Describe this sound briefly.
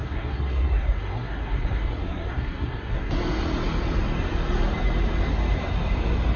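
Outdoor street ambience on a campus road: a steady noise with a strong low rumble from traffic and air moving past the phone's microphone.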